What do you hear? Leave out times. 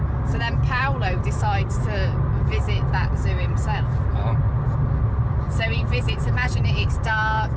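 Steady low road and engine rumble inside a moving car's cabin, with people talking over it.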